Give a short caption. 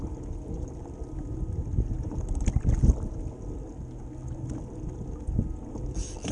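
Wind buffeting the microphone and choppy seawater slapping against a kayak's hull in rough, windy conditions.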